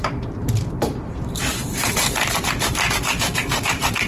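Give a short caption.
A few single clicks.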